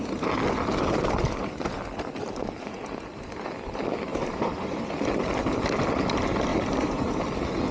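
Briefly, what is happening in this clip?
Mountain bike rolling downhill over an icy, snow-covered trail: steady tyre noise on the ice and snow.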